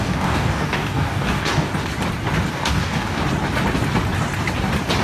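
Heavy hailstorm: a dense, steady clatter of hailstones striking the ground, with sharper single impacts scattered through.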